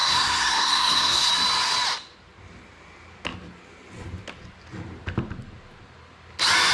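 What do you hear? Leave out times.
DeWalt cordless drill driving screws through a pine block into the base of a deer antler. The motor runs steadily.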